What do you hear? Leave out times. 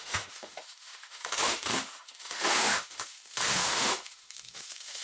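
Plastic bubble wrap crinkling and crackling as it is slit with a utility knife and pulled apart.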